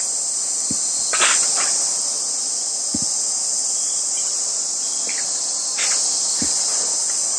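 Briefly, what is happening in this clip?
Insects calling in a steady, high-pitched drone.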